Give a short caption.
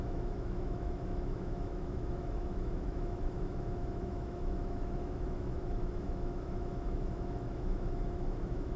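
Steady hum and hiss of background room noise, with two faint steady tones running under it.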